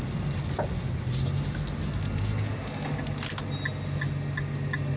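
Nissan GT-R's twin-turbo V6 running with a steady low drone as the car creeps along. There is a faint knock about a second in and a sharper double knock about three and a half seconds in: the front-end knock that the owner suspects comes from the heim joints of the front adjustable control arms. From about four seconds, an even series of short ticks runs about three a second.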